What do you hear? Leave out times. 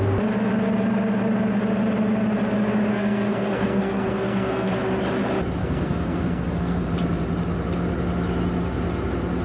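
Fishing trawler's diesel engine running steadily under way with the trawl net out astern, a constant hum over the wash of the water, its pitch stepping abruptly a few times.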